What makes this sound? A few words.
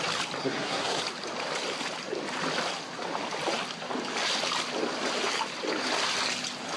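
wading footsteps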